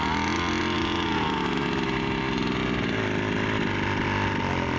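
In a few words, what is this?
RC car engine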